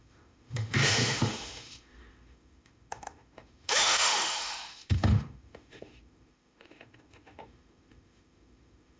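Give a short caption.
Cordless drill-driver running in short bursts, its motor pitch sliding up and down as it drives screws into T-nuts.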